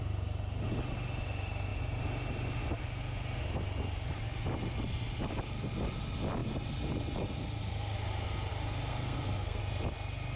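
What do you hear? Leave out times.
Wind noise on the microphone and road noise from a motorcycle riding along a city street, a steady low noise with ragged gusts throughout.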